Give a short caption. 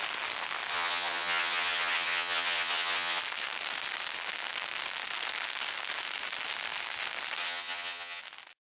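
Steady rain falling, with a dense spatter of individual drops splashing on wet ground and into puddles.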